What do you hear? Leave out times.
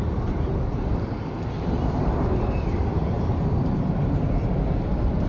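Wind buffeting the microphone.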